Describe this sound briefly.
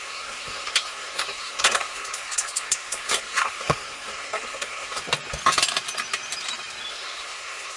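Scattered knocks, clicks and scrapes of hand work on a bathtub surround over a steady background hum.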